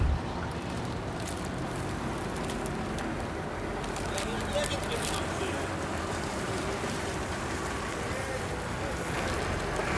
PKS/ Bus station Lodz, ul. Knychalskiego
bus station Lodz
18 November 2011